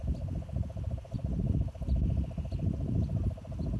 Frog croaking in the beach of Jericoacoara, Ceará, Brazil.
Beach, Brazil, Croaking, Frog